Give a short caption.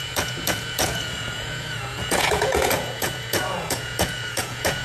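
Motorised football coin bank toy running.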